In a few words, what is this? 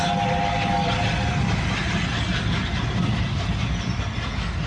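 train whistle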